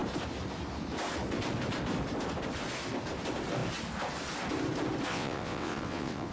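Gloved hands working the plastic casing of a Xerox Phaser 6000 printer close to the microphone: continuous rubbing and scraping with many small, rapid clicks.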